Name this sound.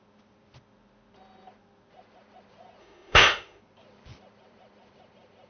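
stepper motor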